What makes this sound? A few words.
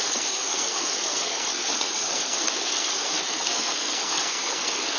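stream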